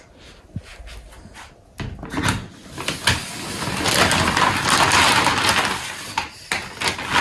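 A glossy, coated shopping tote rustling and crinkling as a computer is lowered into it and packed. The rustle starts about one and a half seconds in, after some light handling clicks, and is loudest in the middle and again near the end.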